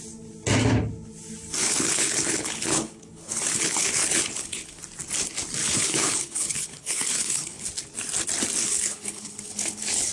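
Plastic courier mailer bag being torn open and handled, its film crinkling and crackling in repeated spells. There is one dull thump about half a second in.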